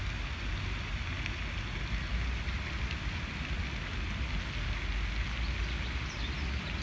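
Steady outdoor background noise, an uneven low rumble under a hiss, with a few faint high bird chirps a little over five and a half seconds in.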